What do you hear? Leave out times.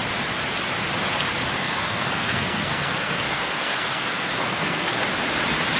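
Steady storm rain falling hard, an even hiss of rain on surfaces.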